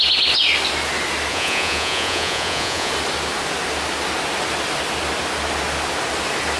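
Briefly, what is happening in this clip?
A songbird singing two phrases, each a fast trill that steps down in pitch and ends in a louder flourish, over a steady outdoor background hiss.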